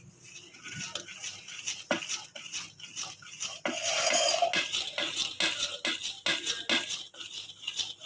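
A spoon stirring a thin semolina-and-sugar batter in a bowl, with repeated clicks and scrapes against the bowl's sides and a louder stretch of stirring about three and a half seconds in.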